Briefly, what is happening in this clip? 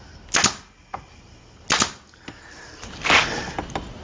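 Pneumatic nailer driving nails into wood.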